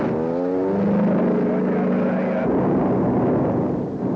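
Aircraft engine noise: a rising whine over the first second that settles into a steady drone.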